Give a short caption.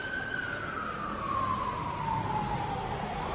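Street traffic.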